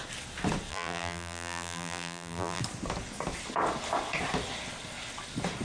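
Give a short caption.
Ground meat sizzling in a frying pan as it browns, stirred with a wooden spoon. Irregular sharp knocks and taps sound over it.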